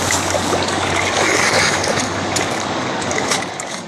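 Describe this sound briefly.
River water rushing over stones, a steady hiss with a few clicks and knocks mixed in.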